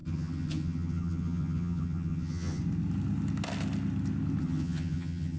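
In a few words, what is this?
truck engine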